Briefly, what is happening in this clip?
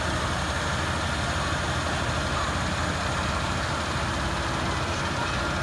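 Aerial ladder fire truck's diesel engine running steadily at idle, a low, even throbbing rumble.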